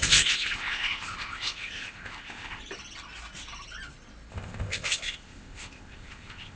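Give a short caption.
Flock of budgerigars chattering and warbling without pause, the chorus swelling and easing by turns, with a few sharp squawks.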